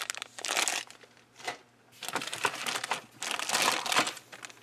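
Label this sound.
plastic bag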